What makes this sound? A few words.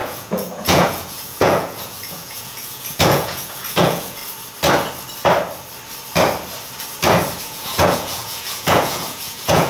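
knife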